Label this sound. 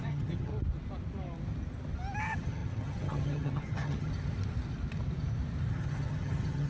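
monkey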